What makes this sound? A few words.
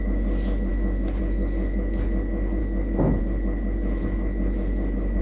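pen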